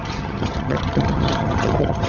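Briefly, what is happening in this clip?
Knocks and clicks of people getting into a car and handling things inside it: the door, bottles, seats and console.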